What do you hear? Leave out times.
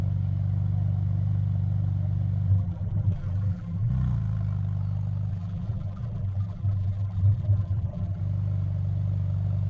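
Ferrari 458 Speciale's 4.5-litre V8 idling steadily, heard close at the exhaust.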